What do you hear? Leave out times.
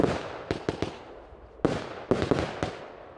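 Lesli Präsident Pyro firework battery firing shot after shot.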